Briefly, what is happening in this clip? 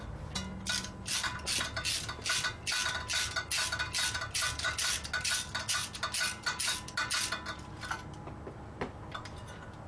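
Hand socket ratchet clicking rapidly as it backs out the water pump bolts on an engine block, in three long runs of ratcheting with short pauses between them.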